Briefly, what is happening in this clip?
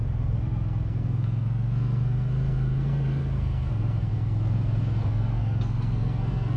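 Honda VT250F Integra's water-cooled V-twin motorcycle engine under way.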